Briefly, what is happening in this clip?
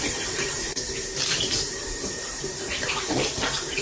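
Bathroom sink tap running into the basin, with a hand rinsing under the stream.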